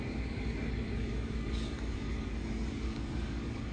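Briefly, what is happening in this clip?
Steady low mechanical drone with a constant hum, holding an even level throughout, with a few faint ticks.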